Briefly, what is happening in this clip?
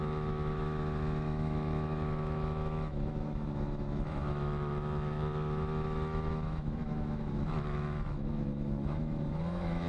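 Yamaha Jupiter Z underbone motorcycle's single-cylinder four-stroke engine running under way, its note dropping and climbing back several times as the throttle is eased off and reopened, with a steady rush of wind on the microphone.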